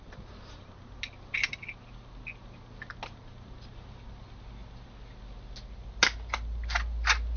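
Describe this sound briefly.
Handling noise from a phone held against a knit sweater.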